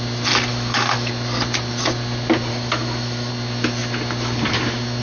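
Irregular light clicks and ticks, a dozen or so spread unevenly, over a steady low mains hum. They come from a Panasonic five-disc CD changer that is powered up and trying, without success, to start playing a disc.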